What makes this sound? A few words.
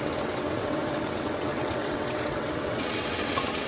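frying onions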